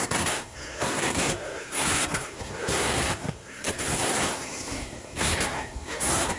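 Footsteps and rustling through brush, in irregular short bursts about every half second to a second.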